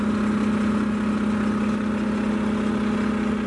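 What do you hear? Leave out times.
Mack MP7 inline-six diesel in a 2013 Mack side-loader garbage truck, idling steadily.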